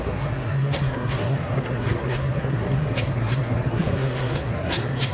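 Palette knife scraping and dabbing thick oil paint onto a canvas: a string of short, irregular scrapes over a steady low hum.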